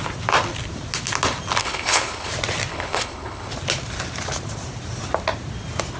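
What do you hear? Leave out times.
Folded sheets of paper rustling and crinkling as a book signature is handled, laid down and opened.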